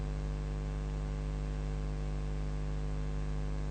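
Steady low electrical mains hum with a faint even hiss, the background of the recording with no other sound.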